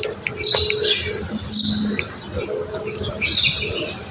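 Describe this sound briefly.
Birds chirping.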